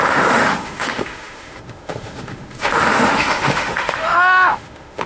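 Skis and body hitting deep powder snow: a loud rush of snow just after the start, a knock about a second in, then a second rush about three seconds in as the skier crashes and tumbles in the snow. Near the end a person gives a short yell.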